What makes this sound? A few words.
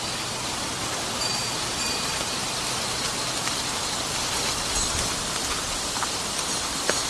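rain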